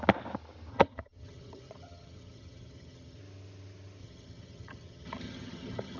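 Two sharp knocks from the handheld phone being handled, then a steady low hum in a small room that gets a little louder near the end.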